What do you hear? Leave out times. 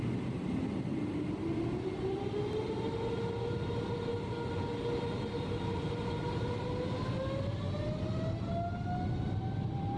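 Boeing 777-300 turbofan engines spooling up for takeoff, heard from inside the cabin.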